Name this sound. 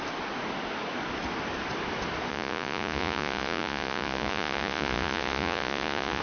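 river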